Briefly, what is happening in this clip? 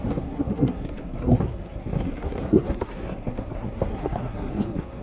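Wind buffeting the microphone, with irregular bumps and rattles from riding over a rough forest trail.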